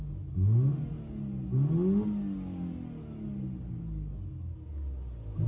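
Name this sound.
car engine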